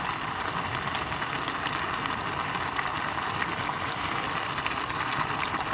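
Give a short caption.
A cooking pot boiling on an open wood fire: a steady bubbling hiss with faint scattered pops.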